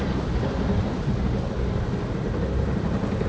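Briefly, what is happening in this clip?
Steady, loud mix of wind gusting across the microphone and traffic noise from the roadway alongside.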